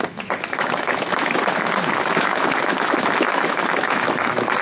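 Crowd applauding: dense clapping from many hands that breaks out suddenly and carries on steadily.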